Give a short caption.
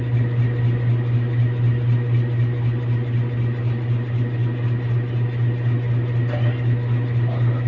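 A steady low hum, unchanging throughout, with a slight flutter.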